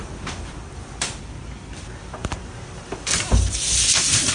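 Handling noise of someone moving about: a few faint clicks and knocks, then a rustling shuffle over the last second and a half with a sharp click about four seconds in.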